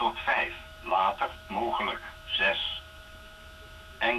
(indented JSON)
{
  "title": "workum, het zool: marina, berth h - the city, the country & me: wheather forecast",
  "date": "2013-06-20 23:20:00",
  "description": "wheather forecast of the netherlands coastguard at 11:05 pm on channel 83\nthe city, the country & me: june 20, 2013",
  "latitude": "52.97",
  "longitude": "5.42",
  "altitude": "1",
  "timezone": "Europe/Amsterdam"
}